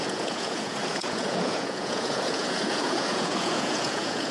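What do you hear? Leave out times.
Sea surf washing steadily against the rocks below, with a light wind.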